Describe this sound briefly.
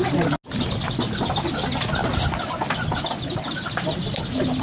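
Birds chirping and calling in the background, with light clicks and taps as cut fruit and a knife are handled.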